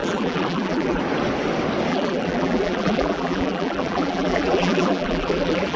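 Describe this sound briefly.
Shallow stream running over stones and gravel, a steady rushing of water.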